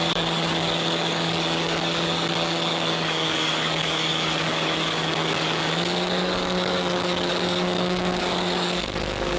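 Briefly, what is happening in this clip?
Brushless electric motor and propeller of a Cularis RC motor glider running steadily under power, heard from the onboard camera as a steady whine.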